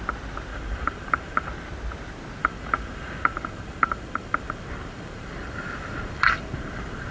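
Handling noise on an action camera: a run of light, irregular clicks, then one sharp knock about six seconds in, as a gloved hand meets the camera.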